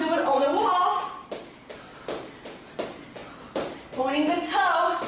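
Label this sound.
footsteps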